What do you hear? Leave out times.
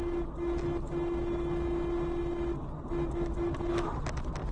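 Loud road noise of a car driving at speed.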